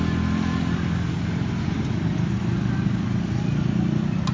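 Busy street traffic, vehicle engines running steadily with a low rumble, and a single sharp click near the end.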